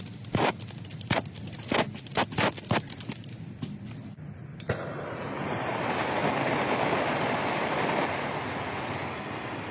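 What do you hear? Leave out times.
Flint spark striker clicked and scraped again and again, about twenty times, at the nozzle of a hand-held Bernzomatic propane torch, with gas hissing faintly from the open valve.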